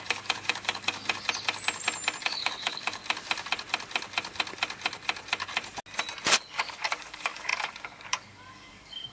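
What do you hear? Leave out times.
Wilesco D20 model steam engine running at speed, its exhaust and moving parts giving a rapid, even clicking beat.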